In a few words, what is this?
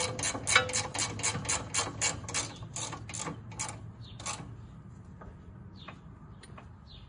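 ratchet wrench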